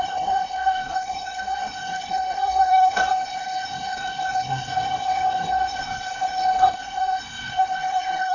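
Lathe cutting tool turning a high-strength steel blank, giving a steady high whine at one pitch, with a couple of faint clicks from the cut.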